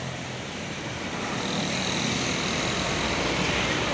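Large intercity coach's diesel engine running as the bus passes close by, mixed with road and tyre noise. The sound grows louder over the first two seconds and then holds, with a faint high whine joining about halfway.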